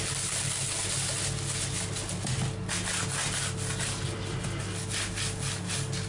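Plastic cling film crinkling and rubbing on a countertop as a log of garlic butter is rolled up in it and its ends twisted, with one sharper click about two and a half seconds in.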